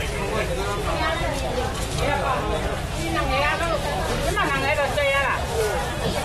Shilin, Taipei - Traditional markets
walking in the Traditional markets, Rode NT4+Zoom H4n